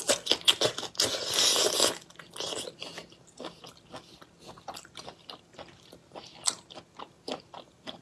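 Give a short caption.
Close-miked eating of shrimp in chili sauce.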